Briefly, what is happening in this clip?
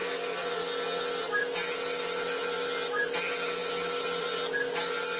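Spindle of a small 3040 CNC mill cutting louvre slots into wood.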